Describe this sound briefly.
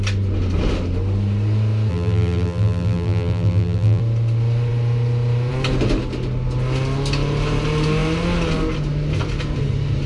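Race car engine heard from inside the bare, stripped cabin under hard driving, its revs climbing and dropping again and again with the throttle and gear changes.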